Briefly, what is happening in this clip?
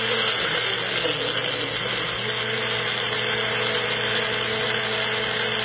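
Magic Bullet blender motor running steadily, blending soft fruit and juice into a smoothie.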